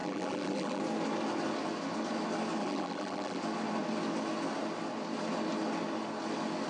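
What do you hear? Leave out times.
Boxford metal lathe running under power, its gear train and lead screw driving the carriage while a single-point boring tool screw-cuts an internal thread in a brass nut; a steady mechanical whine and rattle.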